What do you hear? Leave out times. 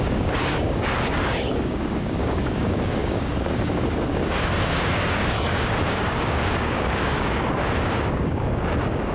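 Wind buffeting the microphone of a GoPro Hero 7 Black mounted on a mountain bike going downhill, with the tyres and bike rumbling and rattling over the trail.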